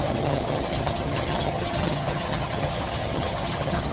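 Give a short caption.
Steady noise of water splashing and spraying along the boat, with a dense patter of clicks and slaps from skipjack tuna landing and flapping on the deck.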